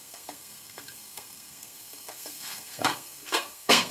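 Pork medallions sizzling quietly on the grate of a charcoal kettle grill. A few sharp clatters about three to four seconds in, from a stainless steel tray and tongs being handled and set down.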